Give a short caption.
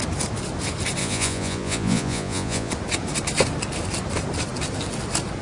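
Large stiff dry brush stippling silver paint onto a resin miniature.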